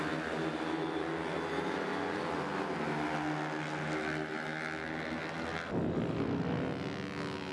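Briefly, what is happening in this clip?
Several racing motorcycle engines revving hard as the bikes ride past, their pitch climbing and dropping through gear changes.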